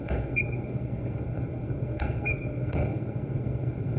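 A Fluke 279 FC multimeter being worked by hand: three sharp clicks from its rotary selector dial and buttons, and the meter's beeper giving three short high beeps, each beep coming a moment after a press or turn.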